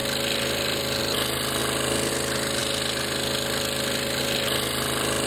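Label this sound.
scroll saw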